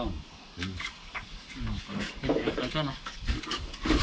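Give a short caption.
Thick fired-clay roof tiles clinking and knocking against one another and against wooden battens as they are lifted from a stack and laid, in short irregular clicks.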